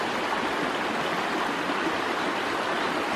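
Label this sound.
stream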